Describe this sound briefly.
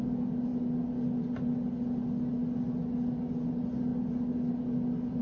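A steady machine hum: one constant low tone with a fainter overtone over an even whir, unchanging throughout.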